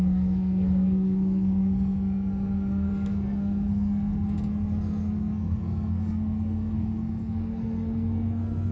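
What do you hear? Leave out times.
Airbus A319 cabin sound: a steady low jet-engine drone slowly rising in pitch, typical of an engine spooling up during start.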